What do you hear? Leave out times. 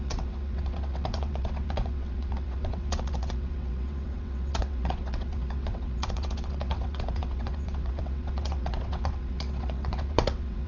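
Typing on a computer keyboard: irregular runs of quick key clicks, over a steady low electrical hum.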